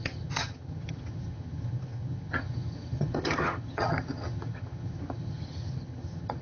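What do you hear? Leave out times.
3D-printed PLA turbine parts and small aluminum spacers being handled and fitted together by hand.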